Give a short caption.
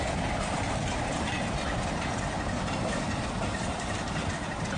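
BR Class 33 'Crompton' diesel locomotive with its Sulzer eight-cylinder engine running, hauling coaches past.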